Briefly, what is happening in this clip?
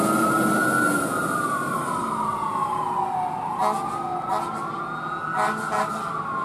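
Fire engine's engine running steadily.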